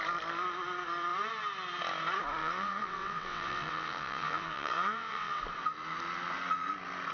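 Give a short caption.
Two-stroke KTM 150 SX motocross bike engine at race pace, revving up and dropping back again and again as the rider accelerates, shifts and brakes through corners.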